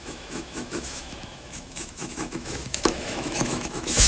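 Pencil scratching lightly on paper as lines are drawn, with a brief louder rustle near the end.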